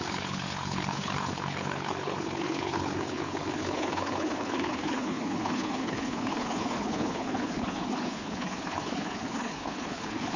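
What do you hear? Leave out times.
Sikorsky CH-53 heavy-lift helicopter flying with a slung load.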